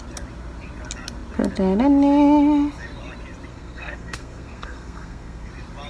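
A woman hums a single steady held note for about a second, around one and a half seconds in, with a few faint small clicks around it.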